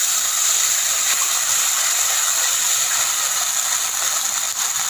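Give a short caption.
Tamarind liquid sizzling steadily in a hot stainless steel pan, with a few sharp knocks of the steel slotted ladle against the pan.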